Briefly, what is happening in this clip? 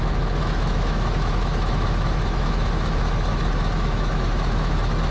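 Ford 6.7 L Power Stroke V8 turbodiesel idling steadily, heard from in front of the open hood, on its first run after an oil change.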